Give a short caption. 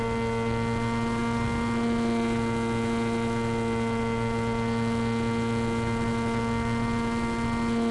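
RC plane's electric motor and propeller running at a steady throttle: one constant whine with many overtones, over a hiss of rushing air.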